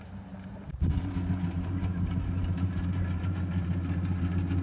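Small motorboat's engine idling steadily. It comes in suddenly and louder about a second in, over a fainter low hum before it.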